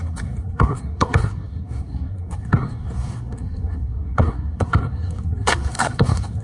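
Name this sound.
basketball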